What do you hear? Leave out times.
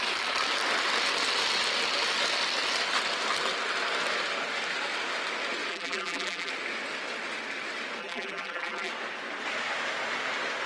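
OO gauge model trains running on the layout's track, a steady rolling and motor noise with a faint clickety-clack from the rails.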